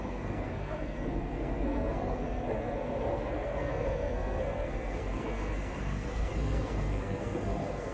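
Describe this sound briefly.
Semi-truck engine running with a steady low rumble while the truck drives slowly, heard from inside the cab.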